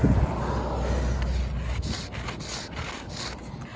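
Sidewalk chalk scraping on concrete pavement in repeated short strokes, with a low rumble on the microphone in the first two seconds.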